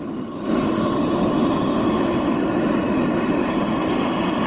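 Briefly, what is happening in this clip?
Gas blowtorch burning steadily, heating a brass nameplate to sweat solder-tinned letters onto the backing plate.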